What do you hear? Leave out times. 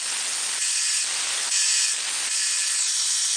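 Belt grinder grinding the edge bevels of a steel dagger blade.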